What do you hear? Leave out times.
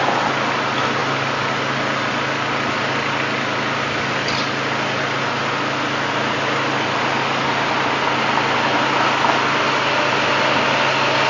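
Steady urban traffic ambience: a constant low engine hum under a wide wash of road noise.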